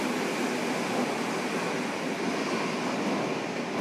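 Madrid Metro series 2000-A electric train pulling out of an underground station, its wheels and running gear running loud and steady along the platform. A few sharp rail clicks come near the end as it enters the tunnel.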